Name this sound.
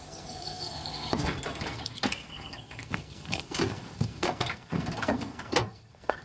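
vehicle door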